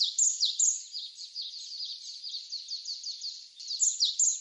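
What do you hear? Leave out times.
Japanese tit (박새) singing.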